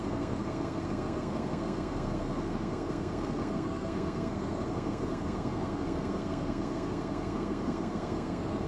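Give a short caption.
Caterpillar C13 ACERT diesel engine of a 2009 NABI 416.15 transit bus running steadily at an even pitch, with no revving.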